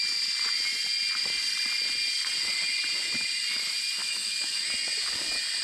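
Steady high-pitched chorus of forest insects, with scattered light clicks of footsteps on the trail.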